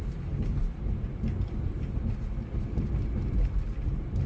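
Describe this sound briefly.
A car driving steadily along a paved road: a constant low rumble of road and engine noise.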